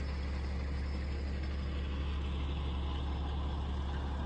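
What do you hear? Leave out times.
John Deere 5405 tractor's diesel engine running steadily under load while driving a rotavator through the soil, a constant low drone.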